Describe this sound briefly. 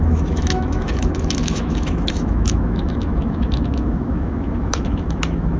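Eurasian red squirrel cracking and chewing seeds from a pine cone.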